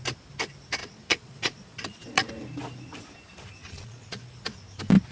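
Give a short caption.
A hand tool repeatedly striking and chipping hard, dry clay soil while a hole is dug out, with clods falling.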